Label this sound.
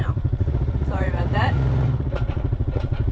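ATV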